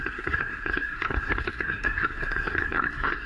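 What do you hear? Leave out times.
A bicycle rolls fast over a rough forest dirt trail while a dog pulls it, with continuous rattling and clattering over the bumps. A steady high whine runs underneath.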